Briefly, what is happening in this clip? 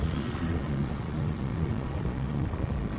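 Steady drone of a vehicle engine and road noise heard while riding along a street.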